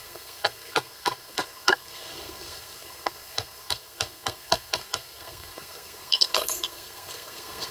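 Light, sharp metallic taps driving a small metal pin further through a rifle's wooden forestock: five taps at about three a second, a pause, then eight quicker taps, and a short rattle of clinks near the end.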